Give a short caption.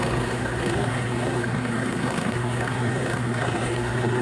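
Homemade K'nex chipper driven by an electric motor, running steadily with a constant hum while handfuls of snow are fed in and shredded.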